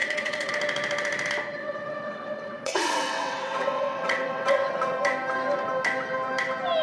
Tainan Koxinga ancestral shrine 台南鄭成功祖廟 - Taiwanese Opera performance 歌仔戲表演
The ceremony hold in Tainan Koxinga ancestral shrine.
West Central District, Tainan City, Taiwan, 26 June